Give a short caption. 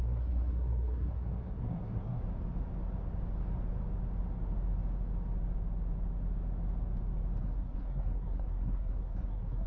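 MAN truck's diesel engine running steadily under way, a low drone over road noise.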